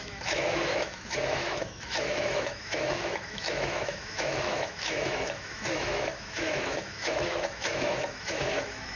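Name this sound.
immersion blender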